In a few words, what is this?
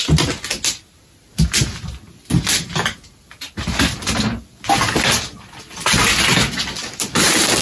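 footsteps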